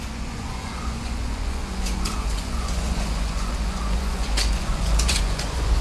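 Long-handled cobweb broom brushing against a house wall and eave, giving a few short scrapes and taps over a steady low rumble.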